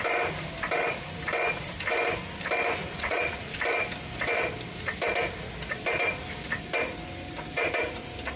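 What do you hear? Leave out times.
Hand-pumped hydraulic bottle jack in a shop press creaking with each stroke of its handle as it presses on an air-cooled motorcycle cylinder barrel.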